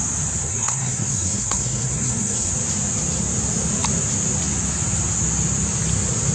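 Outdoor ambience: wind rumbling on the microphone under a steady high-pitched hiss, with three short clicks in the first half.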